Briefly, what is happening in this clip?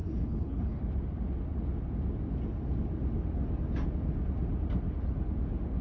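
Heritage train running along the line, heard close up from on board: a loud, steady rumble of wheels and running gear on the rails.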